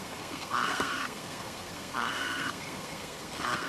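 A bird calling three times, faint, short harsh caw-like calls about a second and a half apart, over a faint steady background hiss.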